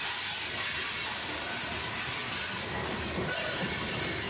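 Loaded coal train cars rolling past on steel rails: a loud, steady rumble of wheels on track, with faint thin high squeals from the wheels.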